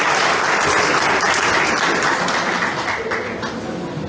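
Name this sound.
applause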